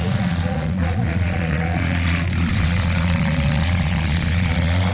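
Several four-cylinder demolition-derby cars' engines running and revving hard together, the pitch rising and falling as the drivers work the throttle; one rises sharply near the end.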